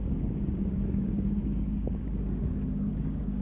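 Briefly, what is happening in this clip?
A boat motor running steadily at an even speed, a low, constant hum with no change in pitch.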